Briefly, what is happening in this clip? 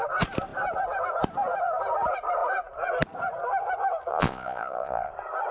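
A large flock of geese honking continuously, many calls overlapping into a steady chorus.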